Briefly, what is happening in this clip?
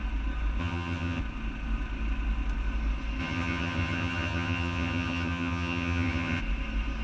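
Game-drive vehicle's engine idling steadily, a deep running sound with a steady hum over it.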